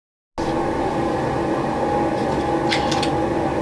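Dead silence for about half a second, then a steady mechanical room hum, like a fan, comes in abruptly, with a few faint clicks about three seconds in.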